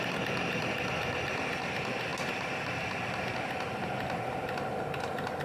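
Computer keyboard's Delete key being mashed during boot to get into the BIOS: a run of faint, irregular key clicks over a faint steady hum.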